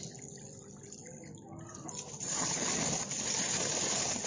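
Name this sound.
hose water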